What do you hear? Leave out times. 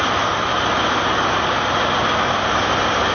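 LeTourneau L-2350 wheel loader's diesel engine running, a loud, unchanging machine noise with a steady hum through it.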